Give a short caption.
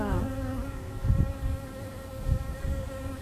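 Yellow jackets buzzing steadily around their ground nest close to the microphone.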